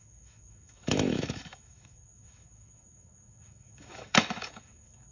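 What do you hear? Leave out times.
Gas two-stroke string trimmer being pull-started: three yanks on the recoil starter cord, each a short rasping turn-over of the engine.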